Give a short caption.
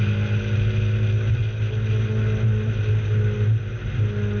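Honda CRX race car's engine driven hard, heard from the cabin.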